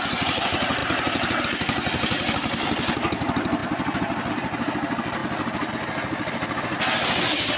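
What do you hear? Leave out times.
Homemade engine-driven circular saw bench running steadily while its blade rips old trembesi (rain tree) hardwood boards.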